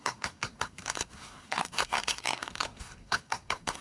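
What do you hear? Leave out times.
Fingernails tapping and scratching on hard pink plastic toys (toy shoes and crown-shaped toy purses), in bursts of quick clicks with short pauses between them.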